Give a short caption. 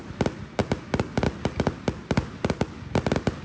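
Fireworks display.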